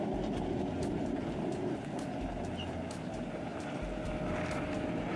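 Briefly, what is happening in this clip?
BTR armoured personnel carrier driving on a gravel track.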